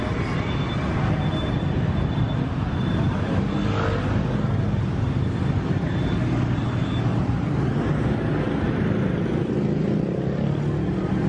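Dense motorbike and scooter traffic, mixed with a few cars, running past close by in a steady, loud wash of small engines and tyres.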